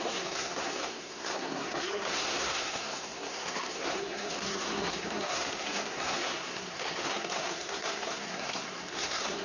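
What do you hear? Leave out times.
Eureka Maxima upright vacuum running over carpet, its motor humming steadily while pennies and other small debris crackle and clatter as they are sucked up. Its brush roll is broken.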